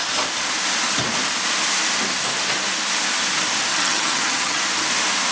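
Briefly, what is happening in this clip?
Sawmill headrig running.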